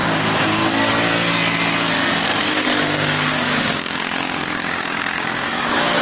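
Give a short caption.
ATV engines running and revving as quads race over snow. The engine note holds and shifts in pitch, and changes abruptly several times.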